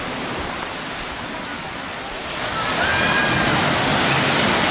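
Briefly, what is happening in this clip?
Surf washing onto a sandy beach.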